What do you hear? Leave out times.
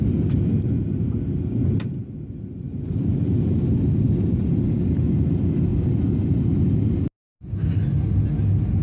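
Steady low drone inside the passenger cabin of a Ryanair Boeing 737 descending on approach: jet engine and airflow noise.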